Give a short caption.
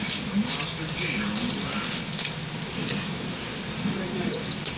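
Card stock and ribbon being handled and pressed down on a craft table: scattered light taps and rustles.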